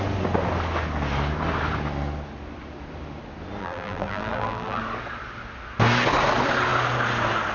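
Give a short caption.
A Fiat 125p's four-cylinder engine revving hard, its pitch rising and falling, as the car drifts sideways on a loose dirt road, with the tyres skidding and scrabbling through the gravel. It comes in several separate passes, the loudness jumping suddenly between them.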